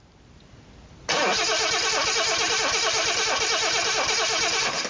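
Jaguar 4.2-litre DOHC straight-six, converted to carburettors, being cranked over by its starter motor in an attempt to start it. The even, rhythmic cranking starts about a second in, runs for about four seconds, and stops abruptly.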